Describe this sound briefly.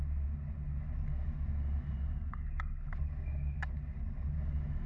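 Steady low rumble of wind rushing over an action camera's microphone in paraglider flight, with a few faint scattered clicks.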